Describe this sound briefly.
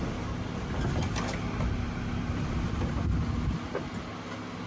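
Inside a sailboat's cabin under way: a steady low drone with scattered creaks and knocks of the hull and stowed gear as the boat rolls.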